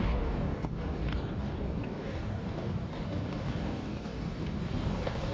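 Wind buffeting the microphone of a camera on a moving mountain bike: a loud, unsteady low rumble.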